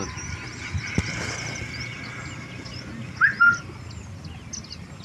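Small birds chirping faintly and continuously, with a louder two-note bird call about three and a half seconds in. A single sharp click a little over a second in.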